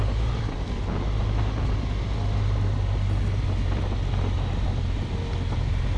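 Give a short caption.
BMW R1200GS Rallye's boxer-twin engine running while riding a dirt track, with wind and tyre rumble on the bike-mounted microphone.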